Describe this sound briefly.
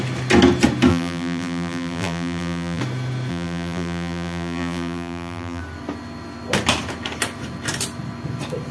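Small clicks and taps of handling parts and tools on a workbench as a hard drive's circuit board is refitted.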